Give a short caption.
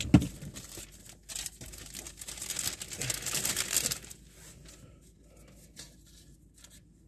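Handling noises inside a waiting car.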